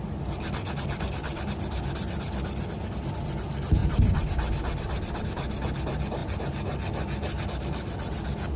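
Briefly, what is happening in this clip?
Nail file rubbing back and forth over an acrylic sculptured nail, shaping the acrylic near the cuticle.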